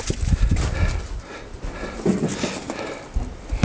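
A dog giving short, faint high-pitched whines, over knocks and shuffling on gravel.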